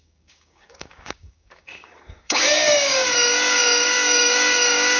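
A few light clicks as a wire is connected, then about two and a half seconds in a 12 V DC electric hydraulic pump motor starts up. It dips briefly in pitch and settles into a loud, steady whine as it drives the boom lift down, with the bypass solenoid connected so the fluid is routed through a pinhole restriction.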